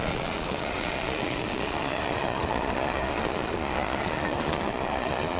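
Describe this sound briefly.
LNER A4 class steam locomotive 60019 Bittern, a three-cylinder 4-6-2 Pacific, passing at speed with its train of coaches.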